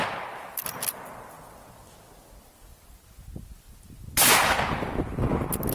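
Marlin 1894 lever-action rifle in .44 Magnum firing one shot about four seconds in, the report echoing and fading over the next couple of seconds. The tail of an earlier shot is fading at the start. Sharp metallic clicks of the lever being worked come about a second in and again near the end.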